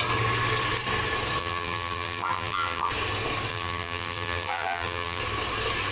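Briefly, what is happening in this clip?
Masala paste sizzling in hot oil and browned onions in a pressure cooker, stirred with a wooden spatula, with light clicks.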